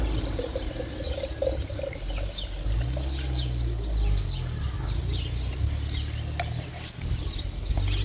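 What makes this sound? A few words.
pouring water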